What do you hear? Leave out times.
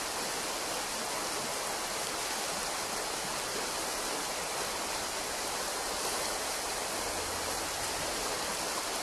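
Shallow forest stream rippling over stones in a steady, even rush of water.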